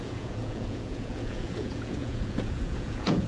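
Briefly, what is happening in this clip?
Wind buffeting the microphone over a low steady hum aboard a small fishing boat at sea.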